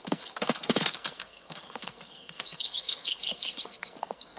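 Horse's hooves thudding on a sand riding arena as it canters toward a jump, a quick run of hoofbeats in the first second and a half, then fainter.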